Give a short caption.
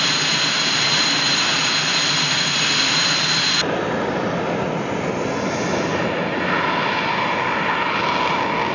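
Northrop F-5's J85 turbojet starting.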